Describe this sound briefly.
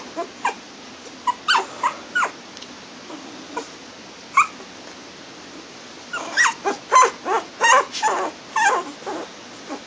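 Very young Miniature Schnauzer puppies making short, high-pitched squeaks and cries as they tussle.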